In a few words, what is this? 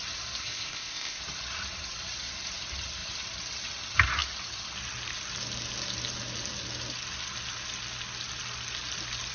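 frying bacon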